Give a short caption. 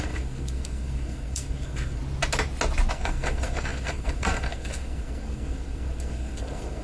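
Small screwdriver working screws out of a laptop's plastic bottom panel: faint scattered clicks and short runs of little ticks and scrapes, over a steady low hum.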